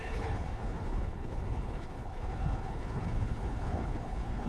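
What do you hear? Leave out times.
Yamaha sport motorcycle riding at highway speed, its engine and the wind making a steady rumble, while a vehicle horn sounds short toots, several times over, in quick groups of two to four.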